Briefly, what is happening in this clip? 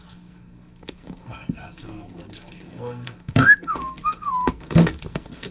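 Aluminium briefcase-style card case being handled and opened: small clicks and knocks from its metal latches and lid, with a few louder clacks.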